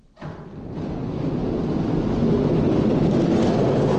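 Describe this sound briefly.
Diecast toy monster trucks rolling down a plastic Hot Wheels track.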